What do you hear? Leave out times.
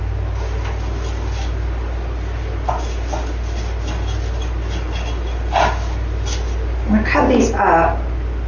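Artificial pine branches rustling and crackling as they are handled and pushed into a candle ring, in scattered short bursts with a few sharper snaps.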